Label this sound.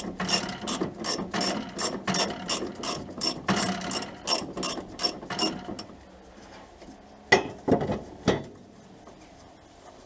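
ratchet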